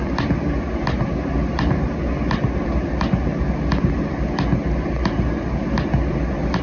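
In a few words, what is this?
remote control button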